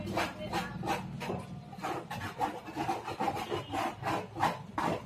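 A mason's hand tool rubbing and scraping back and forth over wet cement mortar as a plaster molding is shaped, about three strokes a second.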